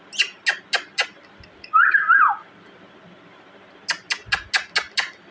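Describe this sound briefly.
Rose-ringed parakeet giving four short whistles that waver and fall in pitch.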